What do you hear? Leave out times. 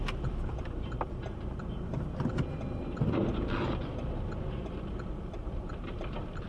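Car interior heard through a dashcam: a steady engine and road drone with a light, regular ticking running through it. Several sharp knocks break in.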